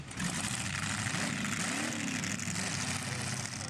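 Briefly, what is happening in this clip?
Several demolition derby cars' engines revving hard together, pitch rising and falling over a constant din as they drive and spin on the dirt.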